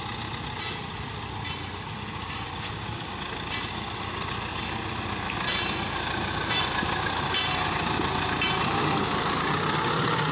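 Ford 7740 tractor's diesel engine working under load as it pulls a three-disc plough through hard, dry soil. The engine grows louder as the tractor comes up close. Sharp clinks sound about once a second.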